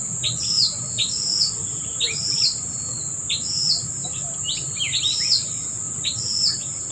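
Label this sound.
bird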